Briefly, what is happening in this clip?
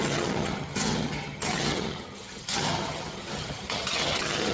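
White plastic packaging around a compressed, vacuum-packed rug rustling and crinkling in a series of sudden bursts as it is yanked and pulled open, with a few thuds of the packed roll on the concrete floor.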